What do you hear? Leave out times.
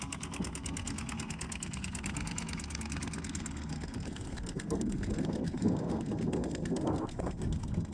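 An engine running steadily with a fast, even firing beat.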